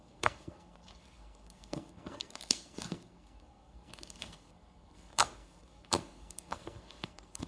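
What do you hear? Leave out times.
Sand slime being kneaded and folded by hand: irregular sharp clicks and pops.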